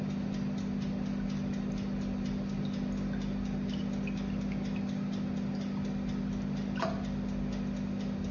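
A steady low hum with faint, regular ticking running under it, and one slightly sharper click about six and a half seconds in.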